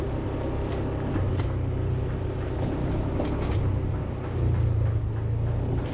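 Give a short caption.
Motorbike ridden slowly on a concrete road: a steady low engine and wind rumble that swells and eases, with a few brief sharp clicks and knocks.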